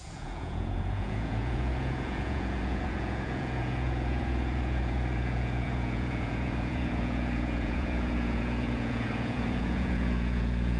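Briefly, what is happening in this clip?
Diesel railcar train pulling out.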